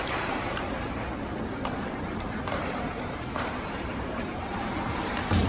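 Ice hockey play in an arena: a steady wash of skates on ice and rink noise, broken by sharp clacks of sticks and puck about once a second and a heavier thump near the end.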